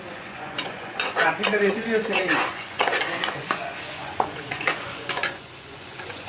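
A metal spatula stirring and scraping around a metal pot, with irregular scrapes and knocks against its sides, while egg chilli in a thick sauce sizzles underneath.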